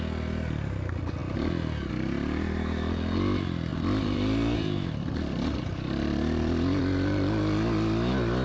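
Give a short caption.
Honda CRF230 dirt bike's single-cylinder four-stroke engine being ridden hard off-road, its revs rising and falling repeatedly.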